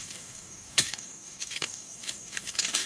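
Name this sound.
hoe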